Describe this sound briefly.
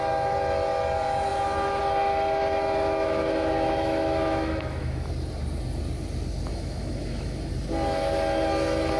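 Approaching diesel freight train led by a GE ES44AC locomotive sounding its multi-note air horn.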